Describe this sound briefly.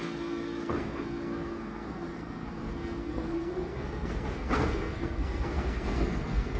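R46 subway train pulling out of an elevated station.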